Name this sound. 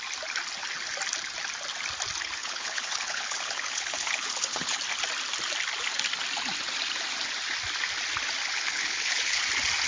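stream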